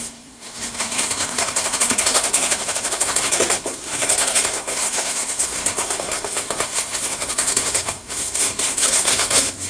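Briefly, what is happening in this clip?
Bristle shaving brush scrubbing and swirling shaving cream on a wet face to build a lather, a faint wet, bristly rubbing in uneven stretches of strokes. The lather is coming out fairly runny.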